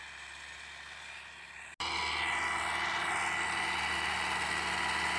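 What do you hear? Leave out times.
MTZ-82 tractor's four-cylinder diesel engine running steadily under load while pulling a field cultivator.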